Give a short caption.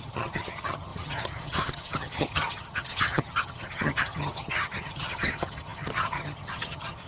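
Two-year-old black Labrador panting in quick, irregular breaths while playing with a basketball, with a few sharp knocks.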